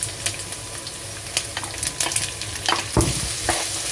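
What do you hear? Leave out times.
Minced pork and diced vegetables sizzling in a nonstick frying pan, stirred with a wooden spatula that scrapes and knocks against the pan in frequent sharp clicks.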